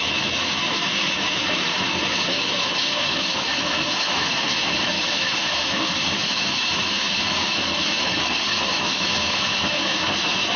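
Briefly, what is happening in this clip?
Band sawmill blade running steadily through a log, lengthwise along the grain: an even, continuous high hiss of the blade in the wood.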